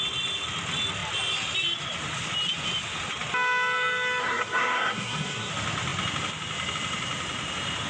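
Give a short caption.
Busy street traffic: motorbikes and auto-rickshaws running, with vehicle horns honking now and then.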